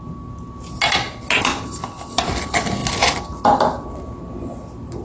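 Hard plastic toy pieces clicking and knocking against a small plastic Magic Mixies Mixlings cauldron as a figure is pulled out of it: a quick run of sharp clicks from about half a second in to about three and a half seconds in.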